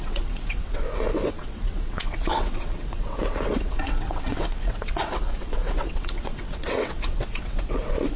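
A person slurping soup broth from a ladle and chewing, with several short slurps and many small wet mouth clicks.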